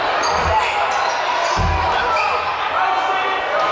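A basketball bouncing on a hardwood gym floor, with a couple of low thuds about half a second and two seconds in, over the steady chatter of a crowd in the gymnasium.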